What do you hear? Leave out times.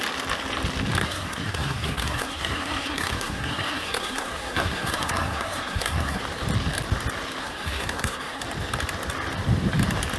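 Mountain bike being ridden over a dirt track: tyres crunching on the loose surface with a constant scatter of small clicks and rattles from the bike, and repeated low rumbles of wind on the microphone.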